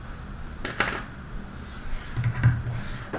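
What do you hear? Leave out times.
Plastic OLLO robot-kit parts and model frame knocking and clicking against a wooden tabletop as they are handled and set down: a scattering of sharp clacks.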